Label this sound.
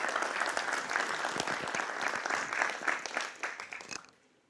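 applause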